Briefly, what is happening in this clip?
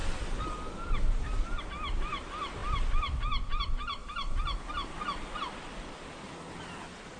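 Surf breaking on a rocky reef, a steady low rushing rumble.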